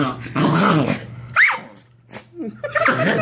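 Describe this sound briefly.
Small dog growling and grumbling playfully while being rubbed with a towel.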